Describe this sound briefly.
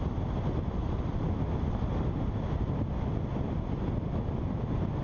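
Steady wind rushing over the camera microphone on a Can-Am Spyder RS-S three-wheeled motorcycle riding at road speed, with engine and tyre noise underneath.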